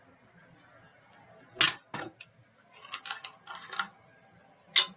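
A handful of sharp clicks and taps from small hard objects being handled close to the microphone. Two come about two seconds in, a quick run of them follows between three and four seconds, and one more falls near the end.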